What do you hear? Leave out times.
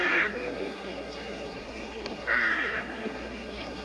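Harsh cawing bird calls, about eight in all, some coming two at a time, over a steady outdoor hiss.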